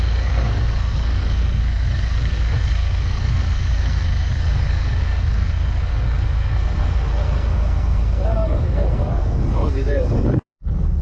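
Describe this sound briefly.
Riding in a goods truck: steady low engine drone with road noise.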